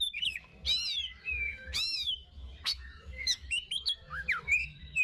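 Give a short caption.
Oriental magpie-robin singing loudly and without pause: a long, varied run of whistles and warbles mixed with sharp clicking notes.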